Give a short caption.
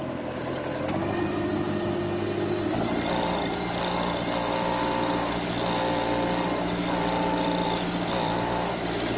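Boat engine running under way, its note stepping up and down a few times as the throttle changes.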